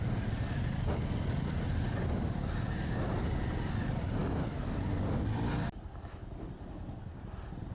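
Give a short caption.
Motorcycle engine running under way, with frequent knocks and rattles from the bike over the rough off-road track.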